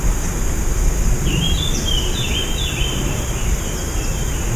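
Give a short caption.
Outdoor ambience: a steady low rumble of background noise.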